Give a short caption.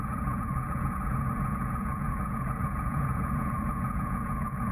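Motorcycle engine running as the bike rides along in a slow convoy, with a dense low rumble of engine and wind noise on the microphone. A thin whistle rides over it, slowly sliding up and down in pitch.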